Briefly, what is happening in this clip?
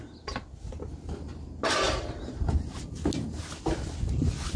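Footsteps scraping and crunching on the debris-strewn floor of a gutted bus shell.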